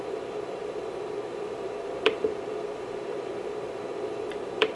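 Two short clicks, about two and a half seconds apart, from the front-panel knob and buttons of a Rigol DS1104Z-S Plus oscilloscope as a trigger value is entered digit by digit, over a faint steady hum.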